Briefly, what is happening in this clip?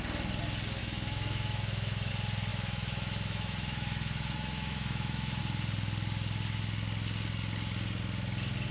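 Walk-behind power trowel's small gas engine running steadily while its float pan makes the first pass over a freshly poured concrete slab. The engine note wavers slightly up and down.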